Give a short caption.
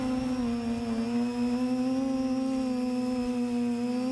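TBS Discovery quadcopter's four brushless motors and propellers whining steadily in flight, heard from on board.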